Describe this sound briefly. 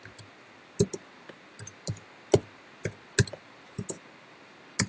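Computer keyboard keys being typed.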